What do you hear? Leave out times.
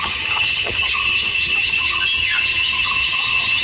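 Steady chorus of insects chirping, with a few light clinks of metal spoons against bowls and glasses.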